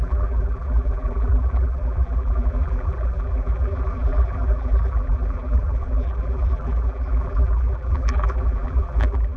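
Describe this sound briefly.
Wind buffeting the microphone of an action camera on a moving road bicycle: a steady low rumble with road and tyre noise, and a few brief clicks and rattles scattered through it.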